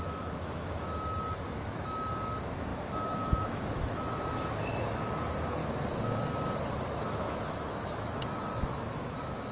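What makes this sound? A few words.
backup alarm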